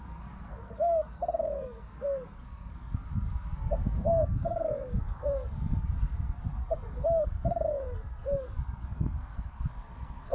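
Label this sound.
dove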